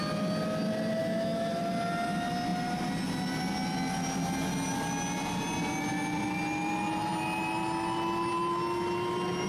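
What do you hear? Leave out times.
Helicopter engine winding up on the ground, a whine that rises slowly and steadily in pitch over a steady low hum.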